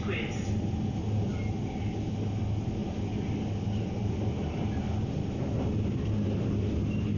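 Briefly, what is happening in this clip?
Siemens C651 metro train running at speed, heard from inside the car: a steady low hum over the rumble of wheels on the track.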